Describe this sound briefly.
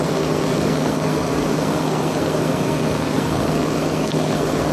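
Small electric box fan running steadily.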